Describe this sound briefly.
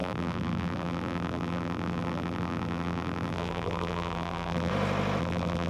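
Boatyard travel lift's engine running.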